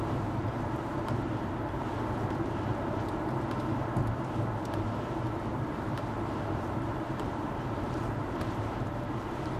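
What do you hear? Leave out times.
Steady engine drone and tyre noise heard inside a vehicle's cabin while it cruises at highway speed.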